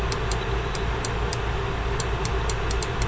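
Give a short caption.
Stylus tips tapping on a pen-tablet or touchscreen surface while writing by hand.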